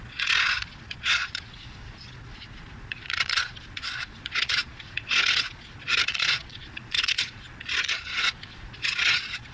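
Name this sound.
knife scraping chalk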